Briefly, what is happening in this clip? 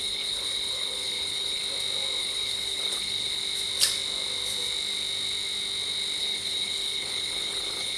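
A few sharp clicks and knocks from a condenser microphone and its shock mount being handled.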